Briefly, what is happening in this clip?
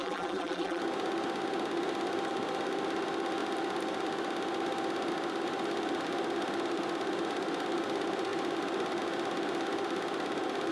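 Steady mechanical whirr with a fixed hum that does not change across the picture's cuts: the running noise of a film projector playing back the silent race footage.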